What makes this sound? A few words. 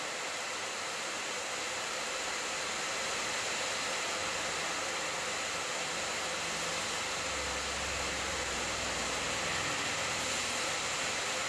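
rain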